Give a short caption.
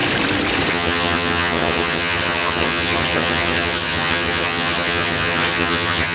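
Water jets from stone dragon-head spouts falling and splashing into a pond in a steady, unbroken rush.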